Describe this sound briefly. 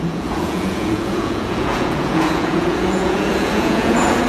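Soviet-built Ema-502 metro train accelerating out of a station.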